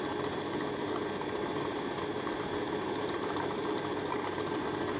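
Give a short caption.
Kenwood stand mixer's motor switched on and running steadily with a wire balloon whisk beating butter and sugar in its steel bowl, the creaming stage of a cake batter.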